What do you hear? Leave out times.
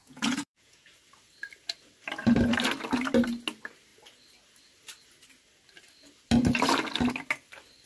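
Hot rendered pork lard ladled from a pot and poured into a glass jar, in about five separate pours with pauses between them.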